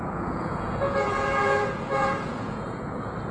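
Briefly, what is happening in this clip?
Steady street traffic with vehicles driving past.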